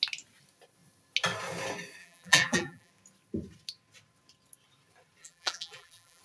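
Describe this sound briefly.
Gol gappa puris deep-frying in hot oil in a karahi: faint sizzling and crackling, with scrapes and clicks of a metal skimmer against the pan in the first part.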